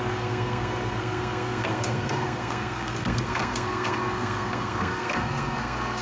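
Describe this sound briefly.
HP LaserJet Pro CP1525nw colour laser printer running with a steady hum.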